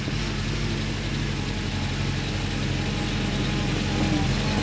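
Willys MB jeep's four-cylinder Go-Devil flathead engine running steadily, a little louder from about four seconds in.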